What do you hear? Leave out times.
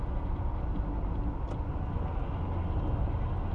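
Car driving at highway speed, heard from inside the cabin: a steady low rumble of tyre and engine noise.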